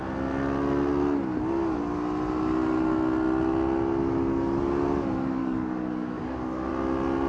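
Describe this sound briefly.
Honda CB500 parallel-twin engine running under way, heard onboard. The revs climb and fall repeatedly, with the pitch dropping quickly several times as the rider rolls off or shifts.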